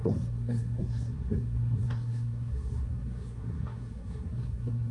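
Marker writing on a whiteboard: a run of short strokes and scratches as a word is written out.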